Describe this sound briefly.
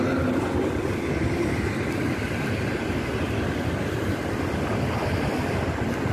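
Road traffic: car engines and tyres passing.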